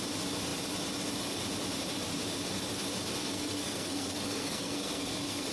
stolzembourg, SEO, hydroelectric powerplant, turbine
Inside the under earth tunnel of the SEO hydroelectric power plant named: Kaverne. The sound of a working turbine.
Thanks to SEO engineer Mr. Schuhmacher for his kind support.
Stolzemburg, SEO, Wasserkraftwerk, Turbine
Im unterirdischen Tunnel des SEO-Kraftwerks mit dem Namen: Kaverne. Das Geräusch von einer arbeitenden Turbine.
Dank an den SEO-Techniker Herrn Schuhmacher für seine freundliche Unterstützung.
Stolzemburg, SEO, centrale hydraulique, turbine
Dans le tunnel souterrain de la centrale SEO que l’on appelle : la caverne. Le bruit d’une turbine qui tourne.
Merci à M. Schuhmacher, le technicien de SEO pour son aimable soutien.